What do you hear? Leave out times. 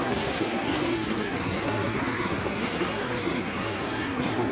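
A fishing boat's engine runs with a steady low rumble, with wind noise on the microphone throughout.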